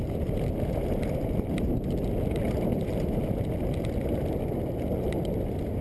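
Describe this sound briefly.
Mountain bike descending a dirt downhill trail at speed: wind rushing over the action camera's microphone together with tyre rumble and rattling of the bike.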